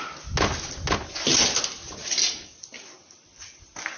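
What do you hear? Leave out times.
Irregular knocks and thuds of footsteps and handling of a handheld phone on a hard floor.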